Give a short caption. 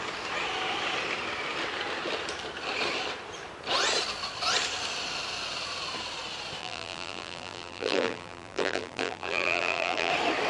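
Traxxas Slash RC short-course truck running on a dirt track.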